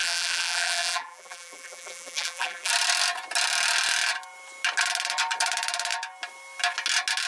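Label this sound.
power tool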